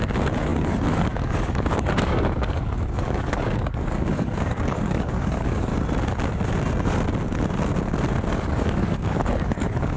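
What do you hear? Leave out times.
Steady wind rush over the microphone from an Indian Chieftain V-twin motorcycle cruising at highway speed, with the engine and road noise running underneath.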